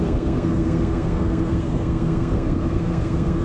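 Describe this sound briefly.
Fishing boat's engine running steadily: a constant drone with a steady hum, with wind buffeting the microphone.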